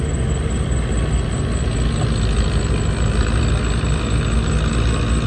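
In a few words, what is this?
bulldozer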